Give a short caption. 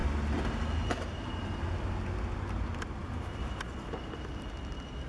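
Honda D14A2 1.4-litre four-cylinder engine of a 1996 Civic running steadily in the open engine bay.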